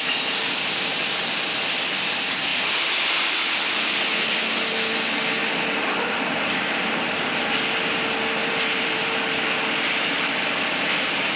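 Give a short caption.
Machinery on a truck-frame riveting line running steadily: a loud, even hiss over a steady hum.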